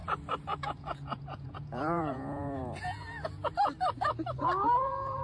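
Small white fluffy dog howling with its head raised: a quick run of short yips, a brief howl that rises and falls, then a longer held howl near the end.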